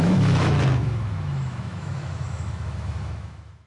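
Car engine revving up and dropping back once, with a short hiss just under a second in, then a steady run that fades out toward the end.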